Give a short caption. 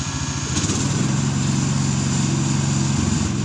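Small gasoline engine running a homemade bandsaw mill, its speed stepping up and down a few times as the throttle is worked.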